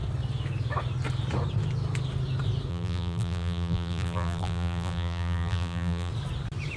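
Chickens clucking low and steadily in the background, with a few faint taps and rustles of cabbage and water spinach being handled.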